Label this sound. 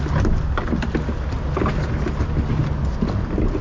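boat engine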